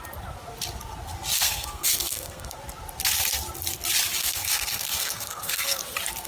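Dry leaf litter crackling and rustling as a baby pigtail macaque picks through it with its hands: a few short bursts about one and a half seconds in, then a longer crackly run in the middle.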